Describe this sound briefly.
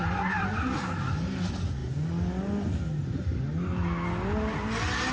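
Car driven hard through a gymkhana course: the engine revs rise and fall again and again between short lifts, with tyres squealing in about five bursts as it slides through the turns.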